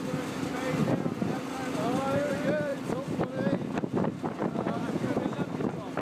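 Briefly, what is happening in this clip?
John Deere 2030 tractor engine running steadily as it tows a trailer along the road, with wind buffeting the microphone and people talking.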